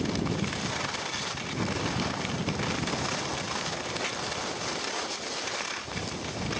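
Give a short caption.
Wind rushing over the microphone and skis scraping over snow during a downhill ski run.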